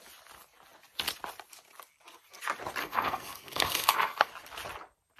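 Heavy pages of a large spiral-bound picture book being flipped over by hand, rustling and crackling. A short rustle comes about half a second in, then a longer, louder bout of rustling as the pages turn.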